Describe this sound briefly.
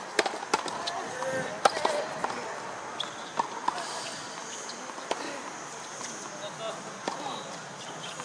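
Sharp pops of a tennis ball being struck by rackets and bouncing on a hard court, at irregular intervals throughout.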